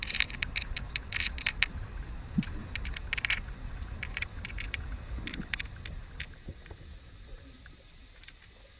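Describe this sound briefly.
Underwater sound.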